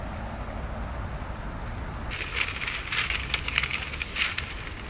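Newspaper rustling and crinkling in irregular bursts, starting about two seconds in, as sheets are unfolded and spread out by hand.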